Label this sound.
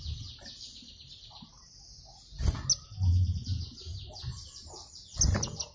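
songbird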